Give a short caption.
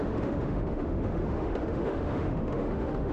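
Loud, steady wind buffeting a microphone held out of the carriage window of a train running at speed, over the train's running rumble.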